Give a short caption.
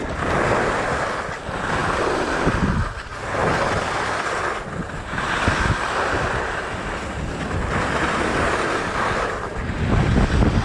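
Skis hissing and scraping over packed snow, swelling and fading with each turn, with wind buffeting the microphone in low rumbling gusts.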